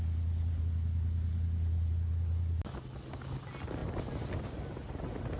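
A speedboat's engine drones steadily at a low pitch. About two and a half seconds in it cuts abruptly to wind buffeting the microphone and water rushing and splashing off the hull as the boat runs across the water.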